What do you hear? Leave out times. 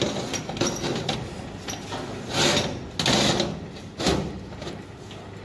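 Metal baking trays scraping and clattering against the wire racks of a countertop electric oven as they are slid in.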